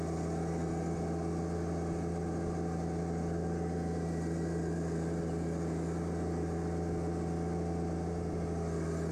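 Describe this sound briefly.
John Deere 1025R compact tractor's three-cylinder diesel engine running steadily while the tractor drives along, heard from the driver's seat.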